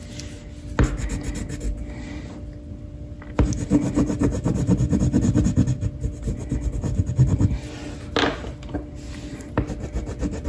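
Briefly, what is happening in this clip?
A pencil or crayon colouring on paper: rapid back-and-forth scratchy shading strokes in spurts, with short pauses and a couple of sharp clicks.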